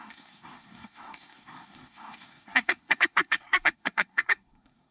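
Canada goose honks: faint calls repeating about three times a second, then, about three seconds in, a fast run of loud, short honks, about six a second, that stops near the end.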